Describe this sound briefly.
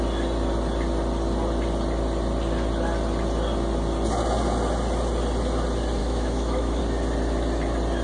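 Oxygen concentrator running: a steady mechanical hum with a low drone and a few fixed tones.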